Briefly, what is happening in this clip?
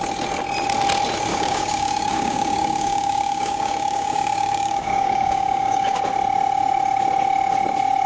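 Narrow-gauge train running, with a steady high-pitched whine held throughout and scattered clicks over the running noise.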